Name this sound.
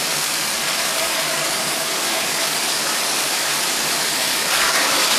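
frying chicken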